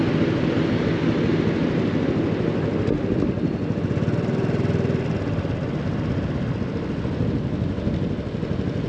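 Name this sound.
motorcycle engine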